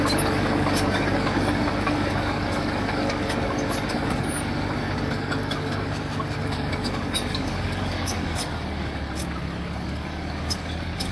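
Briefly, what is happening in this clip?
Diesel engine of a heavy construction machine running under load.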